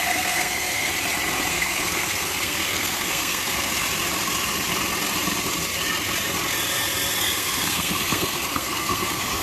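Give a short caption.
Band saw running steadily, its blade cutting a curve through a thick block of wood.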